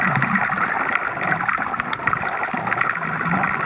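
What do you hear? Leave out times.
Underwater sound recorded through a camera's waterproof housing: a steady muffled water rush with constant fine crackling, and irregular low rumbles from the swimmer's movement.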